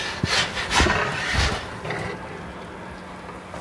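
Wooden pizza peel scraping along the pizza stone as it is slid under a baked pizza to lift it out of the oven: a few short scrapes in the first two seconds, then quieter.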